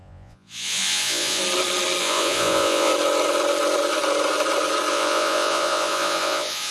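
Pumpkin J-J1110 200 W jigsaw cutting through 62 mm-thick wood on cutting-action setting 3, its fastest-cutting setting. It starts about half a second in, runs at a steady pitch and stops just before the end.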